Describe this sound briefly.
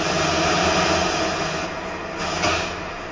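Noise soundscape played over loudspeakers.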